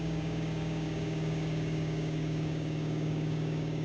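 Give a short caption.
1933 Ford hot rod's engine on a chassis dynamometer. It holds steady.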